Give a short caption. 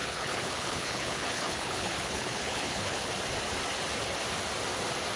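Bigăr waterfall: water falling in many thin streams over a moss-covered rock ledge and splashing into the pool below, a steady rushing splash.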